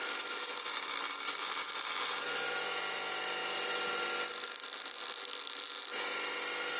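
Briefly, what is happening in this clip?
Grinding wheel running with a steady motor hum while a steel connecting rod is pressed against it in short passes.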